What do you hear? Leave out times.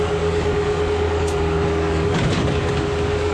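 Bobcat S185 skid steer's diesel engine running steadily.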